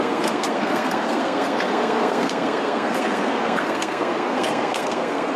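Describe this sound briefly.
Footsteps on a trail of loose shale.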